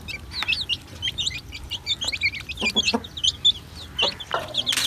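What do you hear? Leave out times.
A brood of chicks peeping constantly in quick, high chirps while feeding, with a few short, low clucks from the mother hen.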